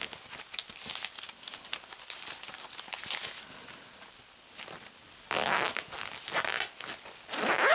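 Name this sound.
zipper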